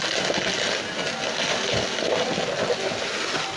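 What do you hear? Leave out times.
Hands rummaging in a cardboard shipping box, crinkling plastic bubble wrap and scraping against the cardboard.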